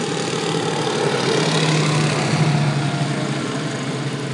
Wait/Listen #71 (13.05.2014/14:01/Viandener Straße/Sinspelt/Germany)
Sinspelt, Germany, 13 May 2014